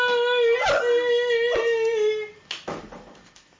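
A long, steady high note held for about three seconds, dropping slightly in pitch as it fades out, with four sharp taps or knocks over it. After it come a few short, sharp slaps.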